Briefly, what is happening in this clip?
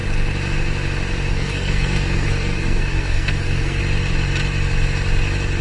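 Yamaha R6 inline-four engine pulling at low speed while filtering through traffic.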